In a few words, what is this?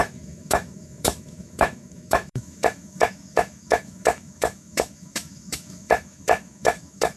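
chopping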